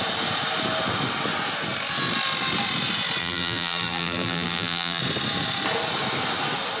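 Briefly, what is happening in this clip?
Hitachi miter saw running and cutting through a wooden strip.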